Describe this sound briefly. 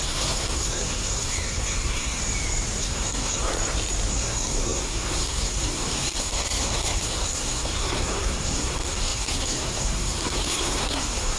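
Slow, careful footsteps rustling and crunching through dry leaf litter, with scattered small crackles of leaves and twigs underfoot, faint throughout.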